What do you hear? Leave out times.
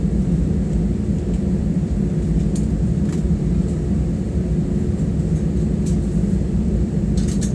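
Steady low drone of an Airbus A320's engines and airflow heard inside the passenger cabin while the airliner taxis at low power.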